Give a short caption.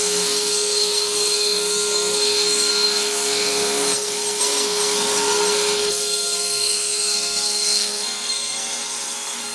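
General International table saw running and cutting a 30-degree bevel along a thin board: a steady motor hum under the cutting noise.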